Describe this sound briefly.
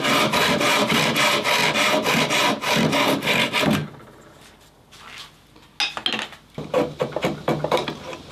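Hand tools working wood: bouts of rapid scraping, rasping strokes with short pauses between them.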